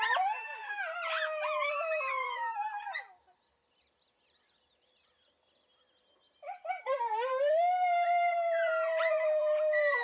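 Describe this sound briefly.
Coyotes howling and yipping, several voices overlapping, in four bouts with short quiet gaps between them.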